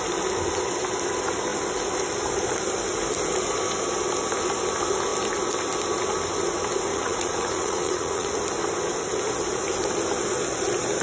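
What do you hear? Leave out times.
Batter-coated chicken pieces (chicken pakoda) deep-frying in hot oil: a steady sizzle with scattered small crackles.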